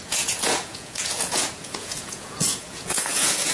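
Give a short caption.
Yellow plastic mailing bag crinkling and tearing as it is peeled off a polystyrene block, a run of irregular sharp crackles.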